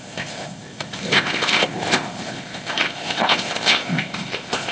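A cat shredding paper: a quick, irregular run of rustling, crinkling and ripping that starts about a second in, with a few sharp snaps as the sheet tears.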